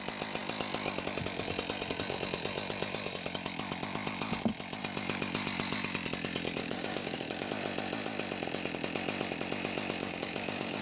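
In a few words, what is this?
chainsaw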